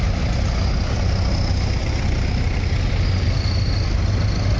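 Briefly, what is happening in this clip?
Tractor engines running in a steady, deep drone.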